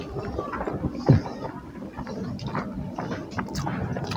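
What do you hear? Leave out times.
Close-up eating sounds: chewing and biting with crunching.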